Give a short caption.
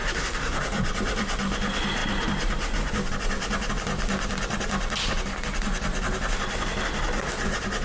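Wax crayon scratching over paper in quick, steady back-and-forth colouring strokes.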